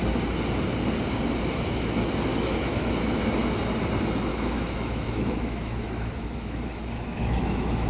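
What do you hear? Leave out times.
A locomotive-hauled passenger train rolling along the tracks.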